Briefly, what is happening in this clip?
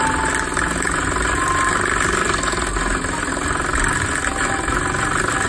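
Bowman E158 model live-steam engine running steadily, a fast even beat of exhaust steam over a constant hiss.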